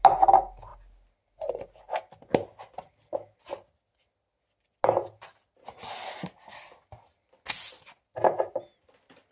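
Plastic reusable coffee cup being handled: a run of sharp knocks and clicks as it is turned over and set down on a table, with short stretches of rubbing and rustling in between.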